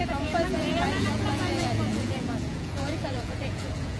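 A woman speaking into news microphones, with a steady low rumble of street traffic behind.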